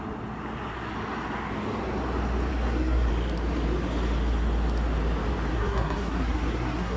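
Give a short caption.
Road traffic of motorbikes, cars and buses.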